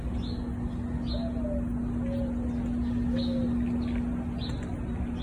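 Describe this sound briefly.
Small birds chirping outdoors.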